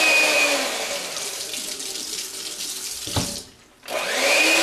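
Electric hand mixer whirring as its beaters spin under a running kitchen tap, with water spraying and splashing off them as they are rinsed. The whir fades after the first second while the water runs on. Everything stops briefly a little past three seconds in, and the mixer whirs up again near the end.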